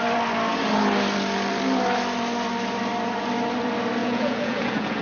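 Engines of small saloon race cars running at high revs on the circuit, more than one engine note at once, their pitch shifting a little as they change speed.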